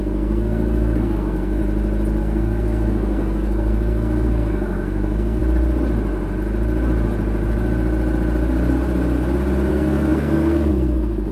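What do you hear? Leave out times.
Hino Dutro dump truck's diesel engine running under way, heard from inside the cab.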